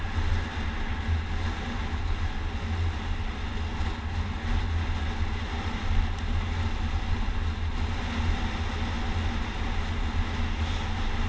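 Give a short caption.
Steady wind rushing over the microphone while moving fast downhill, a deep, unbroken rumble with a fainter hiss of rolling road noise above it.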